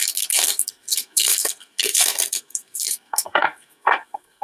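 A foil Pokémon booster pack being torn open and crinkled in the hands, a quick run of rustling tears. Toward the end it thins to shorter rustles and light ticks as the cards are slid out and handled.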